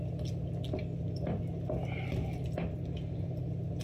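Thick creamy chicken sauce bubbling in a frying pan, with soft pops and plops about every half second to a second as it thickens, over a low steady hum.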